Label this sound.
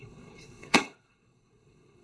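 click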